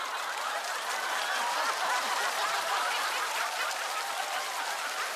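Studio audience laughing and applauding together after a punchline, a dense, steady wash of clapping and many voices laughing.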